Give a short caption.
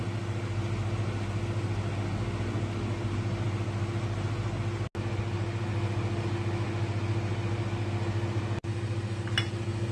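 A steady low mechanical hum with a constant pitch, dropping out briefly at a few edits.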